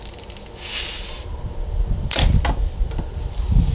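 A slingshot shot from 20-gauge amber latex bands firing a 3/8-inch steel ball: one sharp, loud crack a little past halfway through, then a fainter click a moment later.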